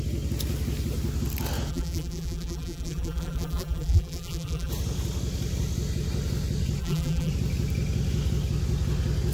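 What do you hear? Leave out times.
Pickup truck engine idling steadily, with a few light clicks and crackles from dry palm fronds being handled.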